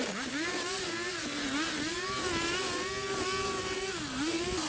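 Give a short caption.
Small gasoline engine of lawn-care equipment running, its pitch wavering up and down constantly as the throttle or load changes.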